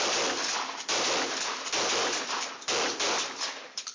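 Several loud shotgun blasts from two shooters firing together, new shots about a second apart, each ringing out before the next, with smaller pops near the end.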